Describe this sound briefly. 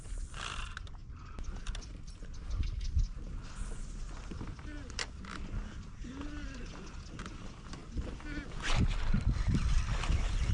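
Kayak being worked through dense marsh grass: grass brushing and swishing against the hull, scattered knocks, and wind rumbling on the microphone.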